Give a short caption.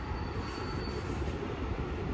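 Freight train of hopper wagons rolling past on the tracks, a steady rumble of wheels on rail.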